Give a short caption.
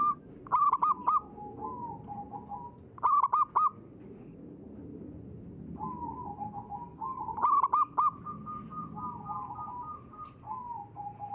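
Several zebra doves (perkutut) calling: short loud cooing notes, warbling phrases and long quick rolling trills held at one pitch, with some calls overlapping.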